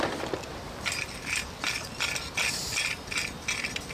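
A rustling thump as a bag is picked up, then a backpacking stove being screwed onto the threads of an MSR gas canister: a run of short metallic ratcheting clicks, about three a second.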